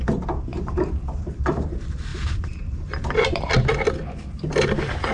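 Metal hand tool working a stabilizer link on a Renault Sandero's front suspension: irregular clicks, clinks and knocks of metal on metal, busier about three and a half seconds in and again near the end.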